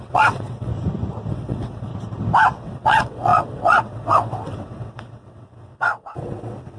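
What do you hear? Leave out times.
Bandit the dog barking excitedly at a wild donkey.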